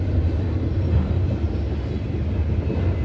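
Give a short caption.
Autorack freight cars rolling past: a steady rumble of steel wheels on rail, with a faint high wheel squeal at times and a few sharp knocks as the cars go by.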